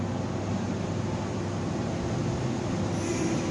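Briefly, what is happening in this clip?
Diesel passenger train at a station platform: a steady engine hum with several held tones.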